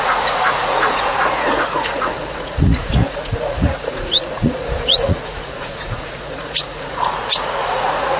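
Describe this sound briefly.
Birds calling.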